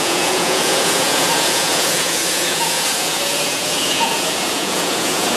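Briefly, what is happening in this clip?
Keihan 2600-series electric train pulling away from a platform: the traction motors whine steadily upward in pitch as it gathers speed, over the growing rumble of the wheels on the rails.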